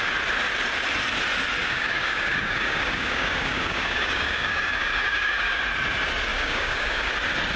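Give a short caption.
Container freight train behind an electric locomotive rolling past close by: steady rolling and clatter of the wagons' wheels on the rails.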